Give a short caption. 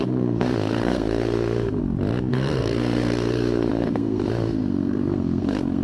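Motocross dirt bike engine heard from on the bike as it is ridden around the track, revving up and dropping off again and again through straights, jumps and turns.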